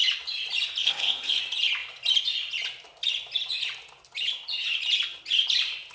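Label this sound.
budgerigar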